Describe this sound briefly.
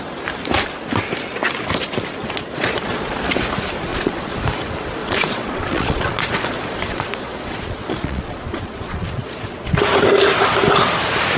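Footsteps of people walking along a forest track, with irregular crunches and clicks from the ground cover and brushing vegetation.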